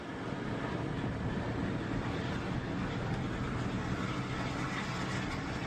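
Steady engine and road noise of a coach bus cruising at speed, heard inside its cab.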